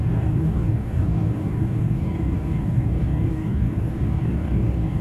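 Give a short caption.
Steady low rumble of a Boeing 747-400's General Electric CF6 turbofans and the airflow, heard inside the cabin beside the wing during the climb after takeoff, with faint steady engine tones over it.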